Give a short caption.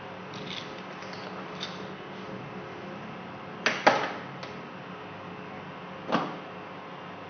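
Metal clicks from a Huawei server's lid latch: a key turning in its small lock.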